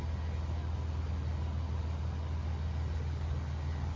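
Ferry engine running with a steady, deep, even hum.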